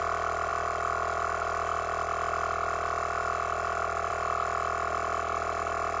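Heyner Big Air 40L Pro 12 V portable air compressor running steadily, an even, unbroken machine sound with no change in pitch or level.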